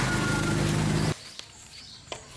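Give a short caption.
A rooster crowing several times, among sharp clicks and knocks.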